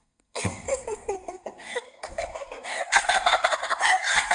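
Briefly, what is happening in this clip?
Several voices laughing at once in high-pitched giggles.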